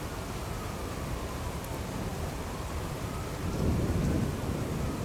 Ave, Ridgewood, NY, USA - Heavy rain with distant a thunderstorm
Heavy rain with a distant thunderstorm.
Zoom H6
New York, USA